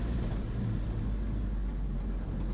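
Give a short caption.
Toyota Land Cruiser 4x4 driving, a steady low engine drone under wind and rolling noise.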